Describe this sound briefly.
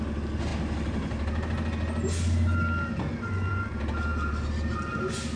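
Natural-gas Freightliner M2 garbage truck's engine running as it turns around.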